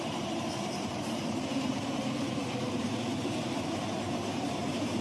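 Football stadium crowd noise: a steady, even din from the stands, with no distinct chant or cheer.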